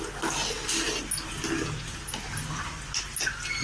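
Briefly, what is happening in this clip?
Milk-and-sugar syrup boiling and bubbling in an aluminium pot while crumbled khoya is dropped in and a steel spoon stirs it, with a few sharp clinks of the spoon against the pot.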